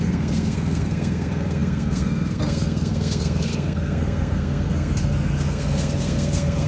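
An engine running steadily, a low, even drone that does not rise or fall, with a thin steady whine joining about three seconds in.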